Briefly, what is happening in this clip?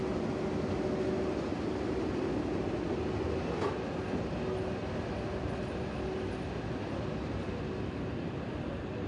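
Twilight Express sleeper train running, heard from inside the coach: a steady rumble with scattered clicks of the wheels over rail joints.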